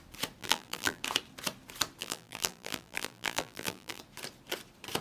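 A tarot deck being shuffled by hand: cards clicking and slapping together in quick, even strokes, about three a second.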